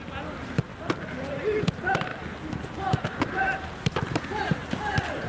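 A rapid, irregular series of sharp thuds, a dozen or so, of footballs being kicked and smacking into goalkeeper gloves. Voices call out in the background between them.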